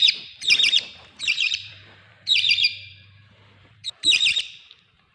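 Young hand-fed Australian parrot chick squawking about six times, a second or more apart. These are its noisy begging calls for food.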